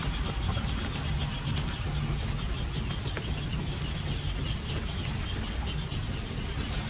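Rain falling on a flooded street and its puddles, with scattered drops ticking on the water, over a steady low rumble.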